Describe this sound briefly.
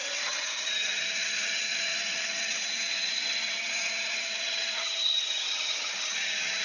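Handheld vacuum cleaner switched on, its motor whine rising quickly to a steady pitch as it sucks coffee grounds out of a fabric apron.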